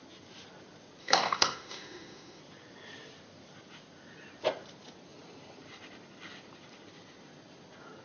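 Light taps and clicks while painting with a brush and ink: two close together about a second in, and one more about four and a half seconds in.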